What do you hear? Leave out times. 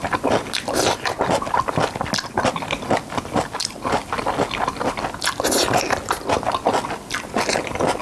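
Close-miked chewing and slurping of gochu japchae, stir-fried pepper strips eaten with chopsticks: a steady run of wet crunchy bites and mouth clicks.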